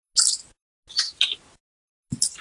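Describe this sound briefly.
Sheet of paper being folded and creased into a paper airplane's wings: faint, brief crackles and rustles at scattered moments, with near silence between.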